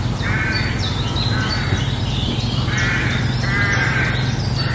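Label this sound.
crow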